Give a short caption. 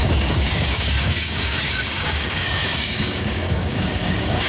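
Loaded freight cars rolling past close by on a curve. Their steel wheels squeal in high, shifting tones over a steady low rumble, with scattered knocks from the wheels and couplers.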